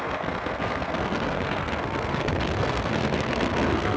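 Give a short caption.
Loud, steady wind and road noise from a car driving at speed.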